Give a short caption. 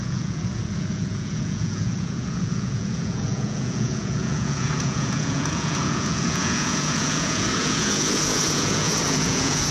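A pack of about three dozen street stock cars racing on a short oval, their V8 engines at full throttle in one continuous, dense drone.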